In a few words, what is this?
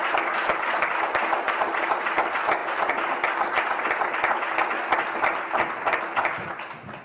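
applause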